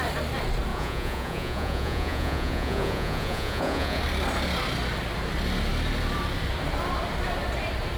西屯市場, Xitun Dist., Taichung City - Traditional market
Traditional market, Walking in the traditional market area, Binaural recordings, Sony PCM D100+ Soundman OKM II